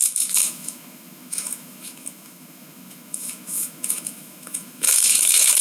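Foil trading-card pack wrapper crinkling lightly at first, then torn open about four and a half seconds in with a loud burst of tearing and crinkling.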